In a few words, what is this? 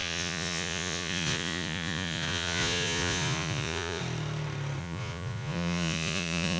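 dirt bike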